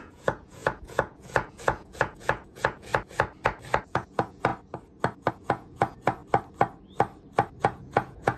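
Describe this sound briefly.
Chef's knife slicing red onion and jalapeños on a wooden cutting board.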